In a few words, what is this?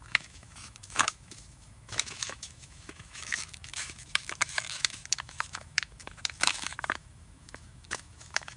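plastic bottle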